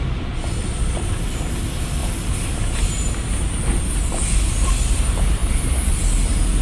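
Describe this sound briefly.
Freight train of container wagons rolling past: a steady low rumble of wheels on rail, with a thin high-pitched wheel squeal over it.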